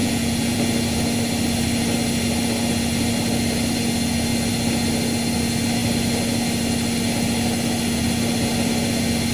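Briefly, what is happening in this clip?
Luxor WM 1042 front-loading washing machine in its spin cycle with an unbalanced load, running at a steady speed: a constant motor whine over a low, regularly repeating throb.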